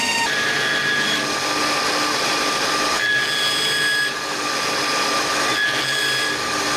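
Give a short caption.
Belt grinder running with a steady whine as a steel Bowie knife blade is ground on the abrasive belt.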